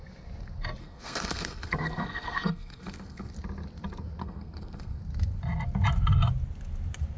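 Footsteps and handling crackling through dry leaves and twigs, with a sharp burst of snapping about a second in. A frog calls in two pulsed bouts, about one and a half and five and a half seconds in.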